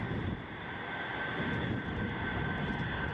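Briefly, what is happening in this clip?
Antonov An-124's four D-18T turbofan engines held at high power in an engine run-up before takeoff: a steady jet noise with a fixed fan whine over a low rumble that rises and falls.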